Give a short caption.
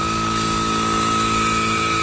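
Vario scale model Chinook radio-controlled helicopter hovering, its tandem rotors and drive giving a steady, unchanging whine with one strong high tone.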